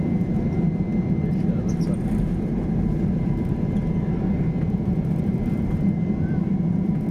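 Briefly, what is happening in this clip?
Cabin noise of a Boeing 767-300ER at takeoff thrust, heard from a window seat over the engine: a steady, loud jet-engine rush with several steady hum tones, through takeoff and initial climb.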